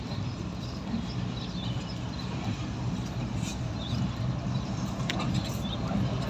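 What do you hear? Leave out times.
Diesel-electric locomotive engine running with a steady low rumble as the train approaches slowly, growing gradually louder.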